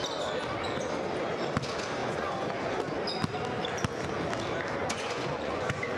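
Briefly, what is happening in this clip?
Live basketball game sound in a large gym: a ball bouncing on the hardwood floor among sharp knocks and brief high squeaks, under steady chatter of players and spectators echoing in the hall.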